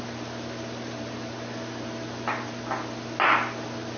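Small plastic drone parts being handled and fitted together by hand: two soft clicks a little past the middle, then a louder short sound near the end, over a faint steady room hum.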